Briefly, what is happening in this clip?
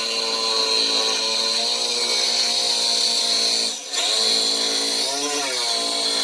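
Corded jigsaw cutting a curve through a thick glued-up wooden panel, its motor whining steadily as the blade saws through the wood.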